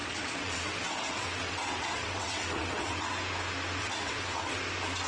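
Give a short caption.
Metal spoon clinking and scraping against a steel pan while stirring sugar syrup, about ten short clinks spread irregularly, over a steady hiss and low hum.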